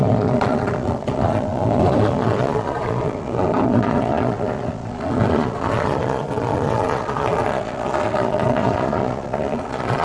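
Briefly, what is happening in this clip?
A feather rubbed steadily on the skin of a frame drum, making a continuous whirring drone that swells and fades in waves.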